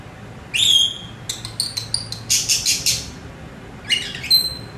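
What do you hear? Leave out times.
Peach-faced lovebirds chirping.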